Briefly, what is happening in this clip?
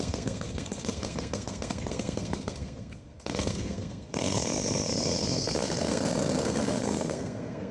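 Fireworks display.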